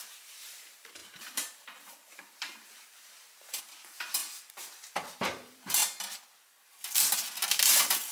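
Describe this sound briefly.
A kitchen cabinet opened and a fabric storage bag lifted out and handled: scattered clicks and knocks.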